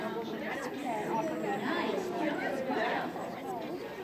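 Indistinct chatter: people talking, with no clear words.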